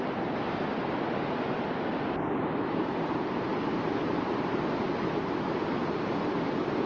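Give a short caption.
Steady rushing roar of Class 3 whitewater rapids, even and unbroken.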